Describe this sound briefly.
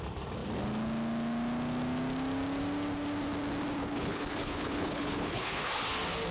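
Drag-racing V8 engines (a Hemi and a nitrous big-block) revving at the starting line: pitch climbs, dips and is held steady at high revs.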